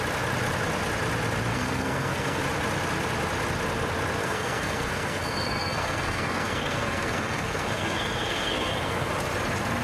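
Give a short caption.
Diesel engines of AEC Routemaster double-deck buses running and pulling up close by amid busy street traffic.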